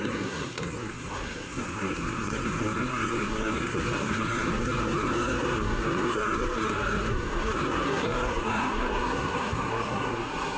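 Jetboil Flash 2 gas canister stove burner running with a steady hiss while heating water; it grows louder over several seconds and stops abruptly near the end.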